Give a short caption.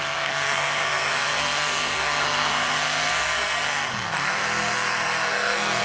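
1978 Ford F-250's 460 V8 with automatic transmission held at high revs during a burnout, rear tires spinning and smoking.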